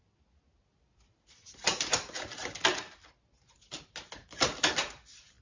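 A deck of tarot cards being shuffled by hand: bursts of quick papery flicks and rustles starting about one and a half seconds in, with a couple of single flicks near the end.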